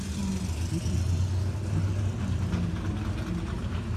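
An engine idling steadily, a low continuous drone.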